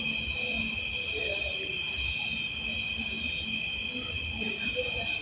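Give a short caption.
Steady chorus of night insects, several high-pitched tones held at once.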